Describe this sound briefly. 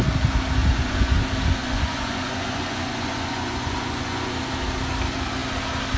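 Vehicle engine idling steadily with a constant hum.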